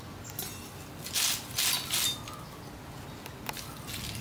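Lumps of charcoal being handled and dropped onto a smoking fire: dry scraping and clattering, loudest in two short bursts about one and a half and two seconds in, then a few light clicks.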